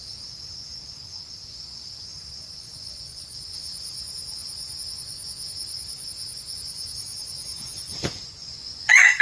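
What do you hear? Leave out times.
A steady, high insect drone runs throughout.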